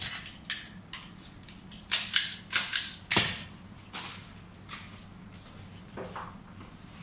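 Sharp, crisp snaps and clicks from stiff fresh leaves being folded and handled. A few come at first, then a loud run of about four in quick succession about two and a half seconds in, and fainter ones after that.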